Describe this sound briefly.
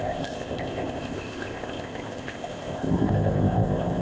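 Scuba regulator breathing heard underwater: a steady rush of water noise.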